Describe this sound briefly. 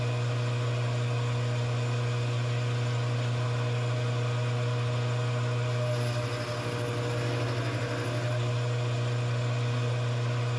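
Metal lathe running under power, turning down the diameter of a steel workpiece.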